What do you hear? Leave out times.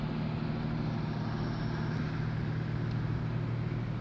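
Diesel locomotive engine running with a steady low drone while heritage passenger carriages roll slowly past.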